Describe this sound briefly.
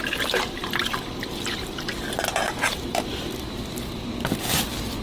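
Noodles being boiled and drained: stainless-steel pots, a wire-mesh strainer and metal bowls knock and clatter, with water sloshing and splashing. The noodles are scooped from the boiling water, drained and portioned into bowls. The clatter comes in short sharp knocks.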